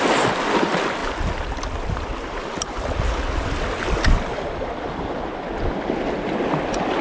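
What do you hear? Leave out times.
Sea waves washing over shore rocks, with wind gusting across the microphone.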